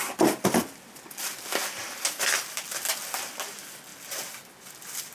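A cardboard box being opened and handled: a few sharp knocks of cardboard about half a second in, then soft rustling and crinkling of the packaging as a padded package is lifted out.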